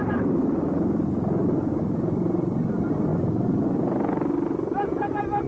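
Military helicopter flying past, its rotor beating fast and steadily throughout, with a short repeated higher note heard briefly near the start and again near the end.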